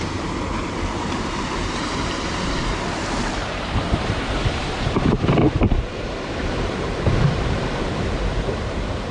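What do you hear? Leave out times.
Steady rush of flowing stream water mixed with wind buffeting the microphone.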